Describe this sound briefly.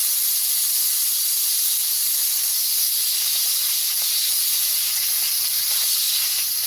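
Compressed air blasting out of the opened water-drain valve at the bottom of a home-built air compressor's tank.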